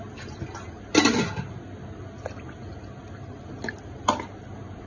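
Water poured into a glass bowl of raw short-grain rice to rinse it: a loud splash a little over a second in, then a few lighter splashes and drips near the end.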